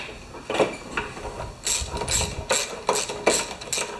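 Ratchet wrench on a spark plug socket clicking as the spark plug is backed out of a Briggs & Stratton Quantum lawn mower engine. There are a few spaced clicks, then a quicker run of clicks from about two seconds in.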